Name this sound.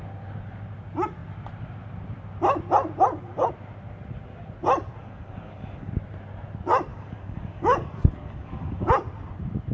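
dog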